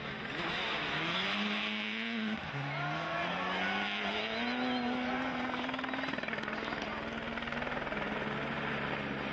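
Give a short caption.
Rally cars at full throttle: a Peugeot 207 S2000's engine climbs in pitch through the gears with brief drops at each shift.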